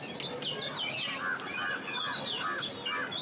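Birds chirping in the background: short high chirps scattered throughout, and a run of evenly spaced lower notes, about three a second, from about a second in.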